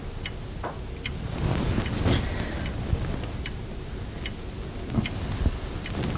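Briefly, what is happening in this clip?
Clock ticking steadily and faintly, evenly spaced ticks.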